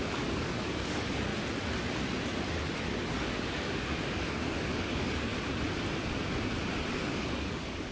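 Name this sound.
stream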